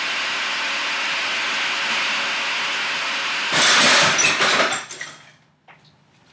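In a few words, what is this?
food processor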